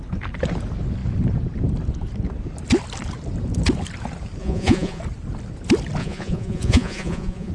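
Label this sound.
kwok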